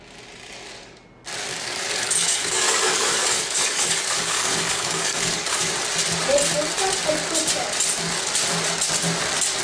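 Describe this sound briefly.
A long string of beads uncoiling across a tabletop and pouring over the edge.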